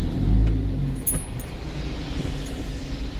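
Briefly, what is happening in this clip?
Inside a car on a wet road: steady engine and tyre rumble that grows louder as the car pulls away and gathers speed.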